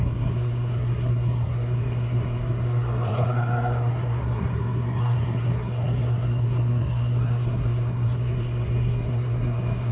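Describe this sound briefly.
Electric hair clippers running with a steady low buzz as they are drawn through a dog's coat.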